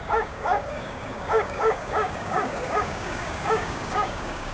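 A dog barking over and over in short, high yaps, about three a second, with a brief pause about a second in.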